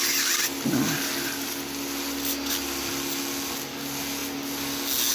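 A nail file rasping in short strokes against an acrylic nail at the start and again near the end, over a steady machine hum.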